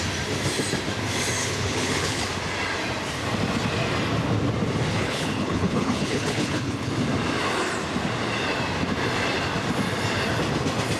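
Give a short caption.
Freight train cars rolling past close by: a steady rumble of wheels on rail, with a rhythmic clickety-clack as the wheels cross rail joints, and a high wavering wheel squeal now and then.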